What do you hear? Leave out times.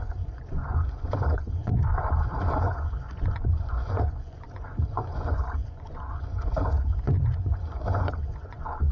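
Paddle strokes of a va'a (outrigger canoe) heard from a camera on the hull just above the water.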